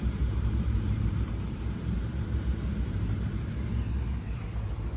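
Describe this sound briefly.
Steady low rumble of a houseboat underway, its engine droning as heard inside the cabin.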